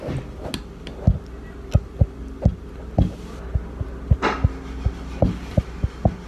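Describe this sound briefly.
Handling noise from a phone held against hair: irregular soft thumps and rubbing as the phone's microphone knocks and brushes against it.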